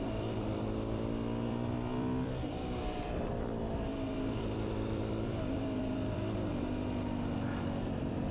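Husqvarna FE 350 single-cylinder four-stroke enduro engine pulling under way, its pitch climbing and falling back a few times as it works through the gears.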